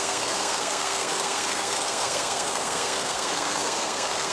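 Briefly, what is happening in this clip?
FX-79 flying wing's rear pusher propeller and electric motor running steadily in cruise, a constant-pitch hum under loud wind rush on the onboard camera's microphone.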